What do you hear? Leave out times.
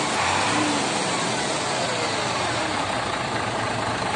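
Hino 500 truck's turbocharged diesel engine running with a steady high turbo whine over its idle.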